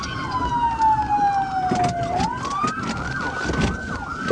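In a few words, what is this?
police siren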